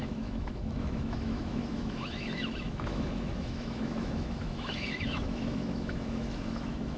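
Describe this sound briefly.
Sea-Doo Fish Pro jet ski engine idling with a steady hum, under wind noise on the microphone and open-water wash.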